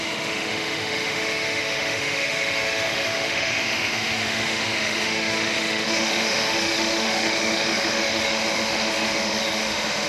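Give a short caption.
Propellers of a custom heavy-lift search-and-rescue multirotor drone buzzing as it hovers, a steady droning tone over a rushing hiss that slowly grows louder as the drone comes closer.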